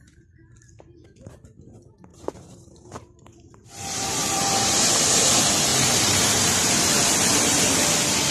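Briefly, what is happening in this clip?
Fountain jets spraying and splashing into a basin.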